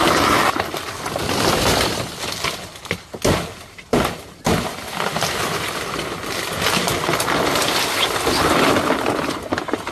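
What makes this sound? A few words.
knocks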